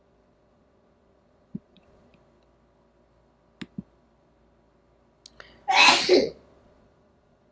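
A few light clicks, a double click among them, then one loud human sneeze about six seconds in.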